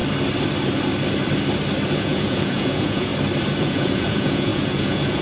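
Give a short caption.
Siemens Siwamat iQ front-loading washing machine running with its drum spinning: a steady motor hum with a faint high whine over the swish of foamy water, unchanging throughout.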